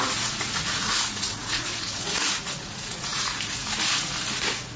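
Clear plastic wrapping crinkling and crackling as hands twist and pull at it to tear it open by hand, in irregular bursts with louder crackles about a second in and again about four seconds in.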